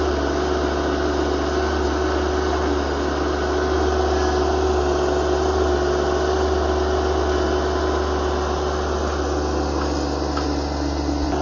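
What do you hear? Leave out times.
Small Yanmar compact tractor's diesel engine running steadily while its front-end loader works.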